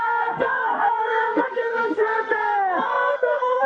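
A group of men's voices chanting and calling out together in overlapping, gliding phrases, several dropping sharply in pitch, over a steady held tone underneath; devotional chanting in praise of the Prophet.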